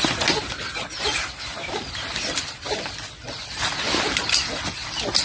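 Chickens clucking, with sharp snaps and rustling as old leaves are pulled and broken off a plant by gloved hands; several snaps come close together near the end.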